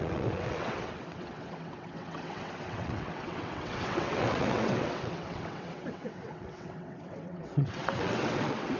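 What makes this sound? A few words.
sea waves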